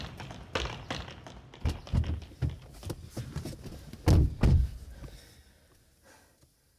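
Running footsteps on paving, about three strides a second, then two car doors slamming shut in quick succession about four seconds in, after which it goes quiet.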